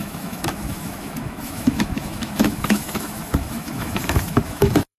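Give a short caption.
A collapsible bucket being pulled open by hands in plastic gloves: scattered light knocks and clicks from its folding walls over a soft rustle of handling.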